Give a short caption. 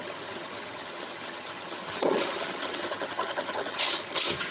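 Pencil drawing on sketchpad paper.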